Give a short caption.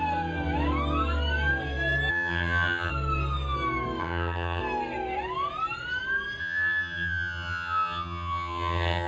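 Emergency vehicle siren in a slow wail.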